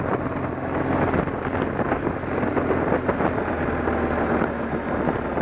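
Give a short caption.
An engine running steadily with wind noise over the microphone.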